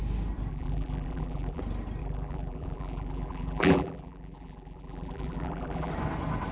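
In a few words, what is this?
truck engine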